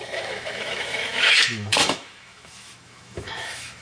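A small yellow-handled knife cutting through a sheet of fondant on a plastic-covered counter, a scraping rasp about one and a half seconds in that ends with a sharp tap of the blade, then quiet handling.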